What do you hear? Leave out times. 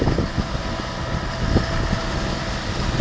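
Kubota B2420's 24 HP three-cylinder diesel engine running steadily with the air-blast sprayer's fan blowing. It grows louder as the tractor comes closer.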